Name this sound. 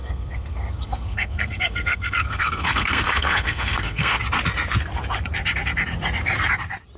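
dog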